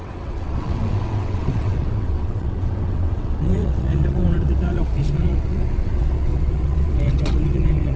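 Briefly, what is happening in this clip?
Car engine and road noise heard from inside the cabin while driving, a steady low hum.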